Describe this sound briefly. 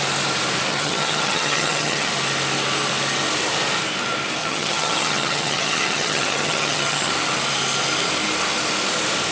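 Homemade belt sander driven by a sewing-machine motor starts abruptly and runs steadily. A steel knife blade is held against the moving abrasive belt, giving a continuous grinding hiss over the motor's hum.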